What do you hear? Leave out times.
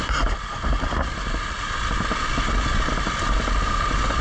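Hero XPulse 200 single-cylinder motorcycle engine running steadily under way on an off-road trail, with wind rumbling on the action-camera microphone.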